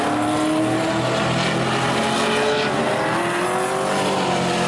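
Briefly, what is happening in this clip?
Several vintage modified race cars' engines running hard at racing speed, their pitch rising and falling over and over as the cars accelerate and lift, with more than one engine heard at once.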